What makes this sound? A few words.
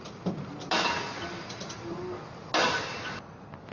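crane hook block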